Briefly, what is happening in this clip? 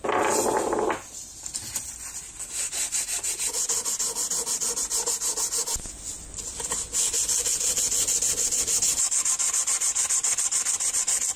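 Brass being sanded by hand with sandpaper in quick, even back-and-forth strokes.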